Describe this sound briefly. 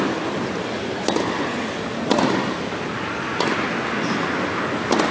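Tennis rally.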